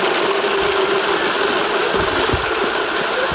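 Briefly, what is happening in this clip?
Hard plastic wheels of a small children's trike rolling and skidding sideways on wet asphalt under an adult rider: a loud, continuous rolling and scraping noise.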